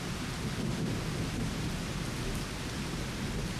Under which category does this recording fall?
Soundscapes > Urban